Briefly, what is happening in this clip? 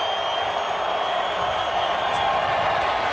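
Football stadium crowd noise.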